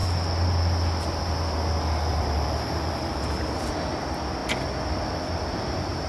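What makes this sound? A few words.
insect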